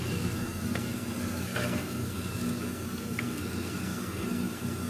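Hands rubbing raw plantain slices in a wet chilli-turmeric masala in a steel bowl: faint squishing with a few light clicks, over a steady low hum.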